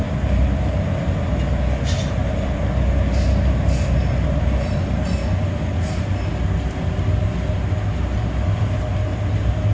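Steady industrial rumble of a forge shop, the open gas forge furnace and machinery running, with a faint steady hum. A few faint metallic clinks come in the middle.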